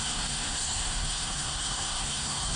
Hissing with some wind. Zoom H1. Binckhorst project page.
The Hague Center, The Netherlands, 24 March 2013